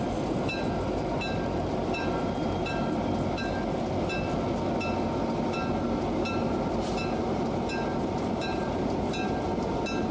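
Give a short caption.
EMD SD9 diesel-electric locomotives, each with a 16-cylinder EMD 567 engine, passing slowly close by, engines running with a steady heavy rumble.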